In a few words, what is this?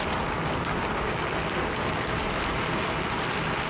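rain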